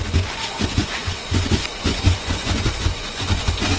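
Soft, irregular knocks and rustles of denim and a sewing template being handled and repositioned on a work table.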